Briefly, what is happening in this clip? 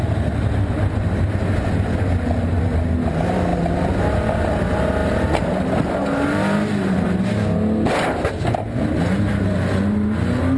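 Volvo estate banger's engine heard from inside the stripped-out cabin, revving up and down again and again.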